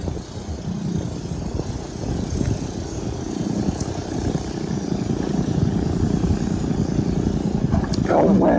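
Low, rumbling wind-and-water noise over open river water, growing slowly louder. A man calls out loudly about seven and a half seconds in.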